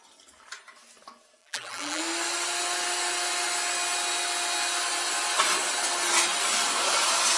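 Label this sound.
shop vacuum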